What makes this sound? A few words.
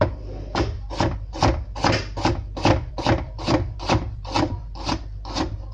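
knife chopping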